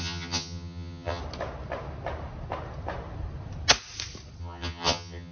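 FX Impact .30 PCP air rifle firing a single shot about three and a half seconds in, a sharp crack that is the loudest sound. A few light clicks of the rifle being handled come before it, and two more clicks follow about a second after.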